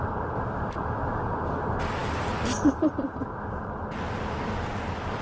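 Steady rumble of a bus heard from inside the passenger cabin: engine and road noise. A short laugh cuts in about two and a half seconds in.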